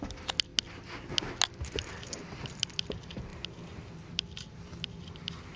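A dog's collar and tags jangling in irregular light clicks as an English Mastiff moves about and is petted.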